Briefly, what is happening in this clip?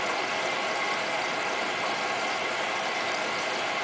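Hotpoint Ultima WT960 washing machine taking in water on its ninth fill: a steady hiss of water running into the machine through its inlet valve.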